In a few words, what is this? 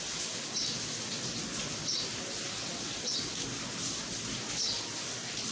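bird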